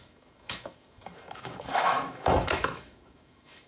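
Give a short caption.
Plastic casing of a small Hoover canister vacuum cleaner being handled and turned over on a workbench.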